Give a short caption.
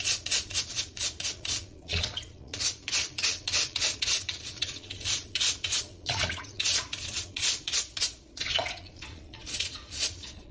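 Blue swimmer crab being cleaned by hand: scattered small clicks and cracks of shell as fingers pick at the opened body.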